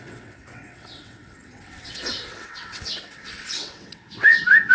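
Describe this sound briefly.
A bird calling.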